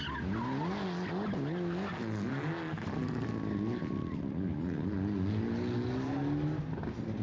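Rally car engines revving hard and dropping off in quick swings as the cars are thrown through a tight chicane, the engine note climbing again later. Tyres squeal for about a second around three and a half seconds in.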